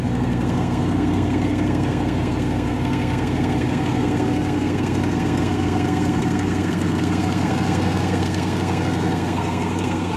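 1981 Chevrolet K10 4x4 pickup's engine idling steadily, heard from the rear of the truck.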